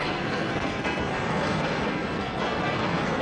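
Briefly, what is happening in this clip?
Freight train of tank cars and wagons rolling past close by, with a steady noise of wheels on rail.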